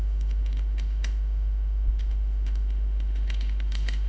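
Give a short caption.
Typing on a computer keyboard: an irregular run of light key clicks.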